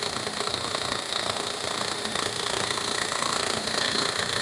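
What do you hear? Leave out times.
Schieferdino PLUS slate-cutting machine running, its cutting mandrel nibbling a cut-out from a slate plate with a fast, continuous chatter.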